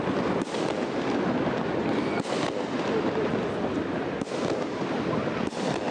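Fireworks salute bursting overhead: sharp bangs every second or two over a dense, steady noise.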